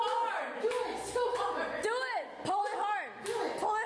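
Several people exclaiming and laughing, with drawn-out rising-and-falling "ooh" sounds, and a few sharp knocks or claps between them.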